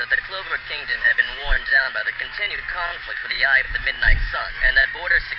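Speech: a voice talking almost without pause, with a thin, muffled sound.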